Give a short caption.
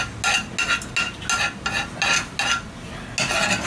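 A spoon scraping and tapping white sauce out of a saucepan, in quick repeated strokes against the pan.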